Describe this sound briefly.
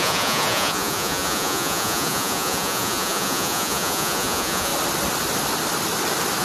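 Steady rush of water from a waterfall and its rocky stream.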